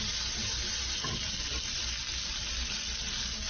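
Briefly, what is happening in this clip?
Diced chorizo sizzling and crackling in hot fat in a frying pan while being stirred with a silicone spatula.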